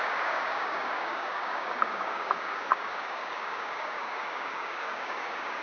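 The Little Miami River rushing through Clifton Gorge below: a steady rush of water that eases a little after the first second. About two seconds in come three short, sharp ticks in quick succession, the loudest sounds here.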